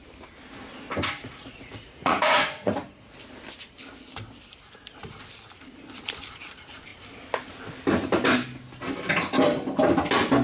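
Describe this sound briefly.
Steel diagonal side cutters clicking and snipping at the wires of a steering-wheel horn switch, with scattered small metal tool clinks.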